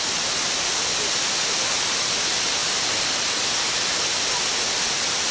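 Waterfalls and a stream rushing far below, heard as a steady, even hiss.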